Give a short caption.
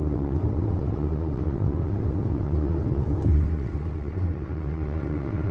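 Steady road and engine noise of a car cruising at highway speed, heard from inside the cabin as a low rumble.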